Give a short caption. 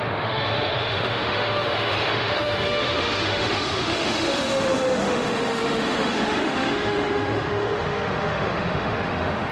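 Boeing 777 jetliner on final approach.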